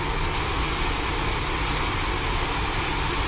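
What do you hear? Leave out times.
Wood-stove heating system running, with the Laddomat 21 charging unit's circulation pump in operation: a steady drone with a low hum and even hiss that does not change.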